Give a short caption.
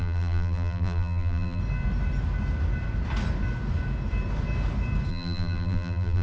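Intermodal freight train cars rolling past with a steady low rumble and scattered clacks and knocks from the wheels. A steady high ringing whine sits over the rumble.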